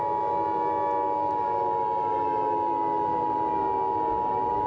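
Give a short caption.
Civil defense siren wailing, its pitch slowly wavering.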